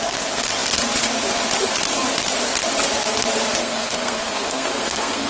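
Dry cigar being broken apart by gloved hands, pieces dropping into a stainless steel cup: irregular sharp crackles and clicks over a faint steady hum, played back sped up.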